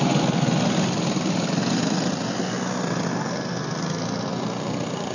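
Several small go-kart engines running as a pack of racing karts passes close by. The sound is loudest at first and fades slowly as the karts move away.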